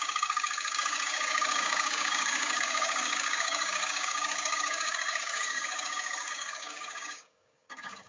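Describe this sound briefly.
Parting tool cutting into a wooden blank spinning on a wood lathe: a steady scraping hiss of the edge taking shavings, a three-millimetre parting cut.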